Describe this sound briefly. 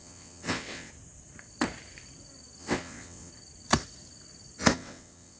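Machete strokes chopping weeds and brush while clearing land.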